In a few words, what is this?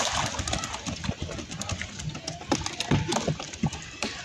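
fish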